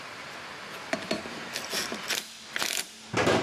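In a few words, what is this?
cordless driver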